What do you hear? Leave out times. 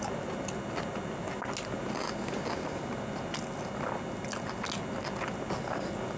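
Close-miked mouth sounds of eating chicken biryani by hand: chewing and biting soft rice, potato and chicken, with many short, sharp clicks throughout.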